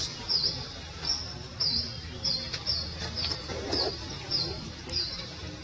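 A small bird chirping over and over, short high chirps about twice a second, over a low steady rumble. A brief lower sound breaks in about three and a half seconds in.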